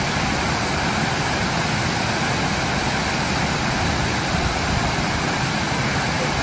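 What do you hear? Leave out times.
Water rushing steadily over a stepped stone waterfall and weir, a continuous even splashing rush with a low rumble underneath.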